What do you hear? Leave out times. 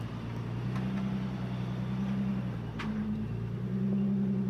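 Nissan Patrol 4WD's engine running at low revs as it crawls through a deep rut, growing louder as it climbs out and passes, with a few sharp knocks along the way.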